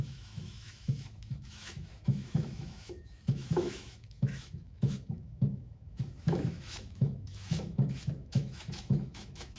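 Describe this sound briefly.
Dry paintbrush bristles swept over a wooden end table in many quick, uneven strokes, rubbing the wood to dust it off before washing.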